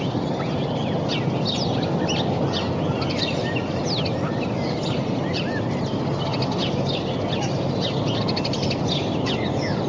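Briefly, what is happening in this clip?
Many small birds chirping busily and without a break over a steady low background hum.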